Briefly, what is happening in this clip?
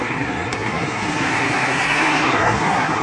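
Road traffic.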